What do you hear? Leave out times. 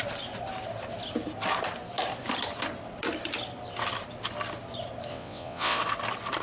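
Dry dog-food kibble tossed onto a concrete patio.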